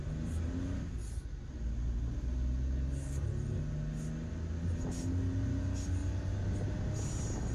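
A small vehicle's engine running as it is driven, heard from inside the cab together with road noise and a few light rattles, its pitch shifting every second or so as it is driven.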